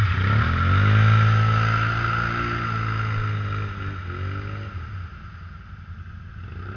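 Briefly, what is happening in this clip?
Can-Am Outlander ATV engine revving up and down again and again as the quad churns through deep mud, over a steady engine drone.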